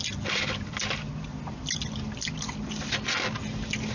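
Close-miked chewing of two people eating bread and takeout food, with irregular wet mouth clicks and smacks, over a low steady hum.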